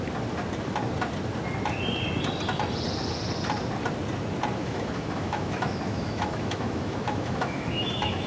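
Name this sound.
bird song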